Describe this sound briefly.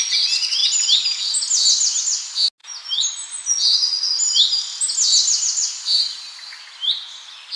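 Songbirds singing in chorus, with overlapping phrases of quick high chirps and trills.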